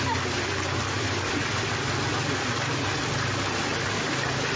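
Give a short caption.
Steady rush of running water, with a low steady hum underneath.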